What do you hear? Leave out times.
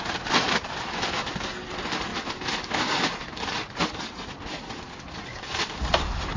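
Tent fabric rustling and crinkling, with scattered clicks, as a pop-up tent is folded down and pushed into its bag.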